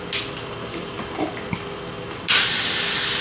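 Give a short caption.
A few light clicks of plastic Lego Technic parts being handled.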